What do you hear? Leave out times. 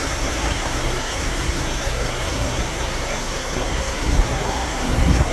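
Steady rushing and sloshing of floodwater around a vehicle driving through a flooded road, with wind rumbling on the phone's microphone.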